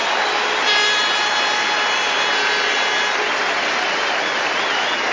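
Large stadium crowd applauding and cheering steadily, with long held horn toots sounding over the applause until about the middle.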